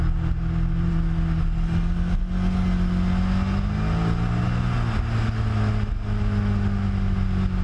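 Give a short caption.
Motorcycle engine running under way, its note rising and falling with the throttle through the bends.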